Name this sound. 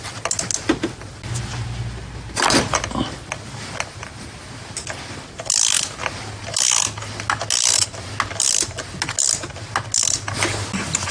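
ratchet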